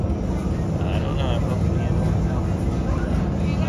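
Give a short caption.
Steady low rumble of outdoor ambience.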